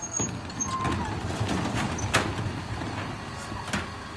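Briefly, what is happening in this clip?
Mercedes-Benz Econic bin lorry running during a recycling bin collection.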